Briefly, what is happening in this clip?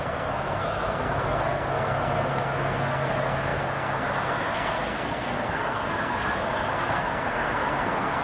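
Steady, loud road traffic noise.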